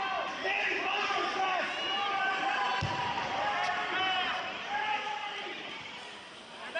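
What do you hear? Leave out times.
Spectators and coaches shouting and calling out over one another in a gym during a wrestling match, with four dull thumps spread through it.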